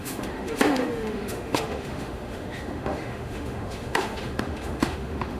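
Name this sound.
tennis ball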